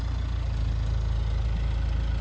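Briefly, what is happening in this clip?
Lull telehandler's engine running steadily, a loud low drone, while its boom holds a roof truss aloft.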